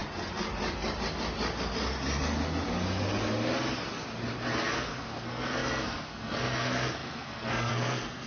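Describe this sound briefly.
Caterpillar-powered Western Star dump truck's diesel engine running.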